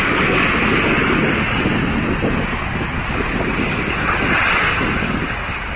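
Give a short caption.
Wind buffeting the microphone over the wash of the sea on a rocky shore.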